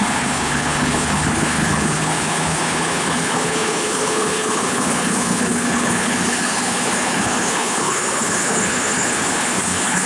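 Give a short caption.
Diesel engines of a CrossCountry Voyager diesel-electric train (a Class 220 and a Class 221 coupled) running alongside the platform, with a steady heavy rush of noise.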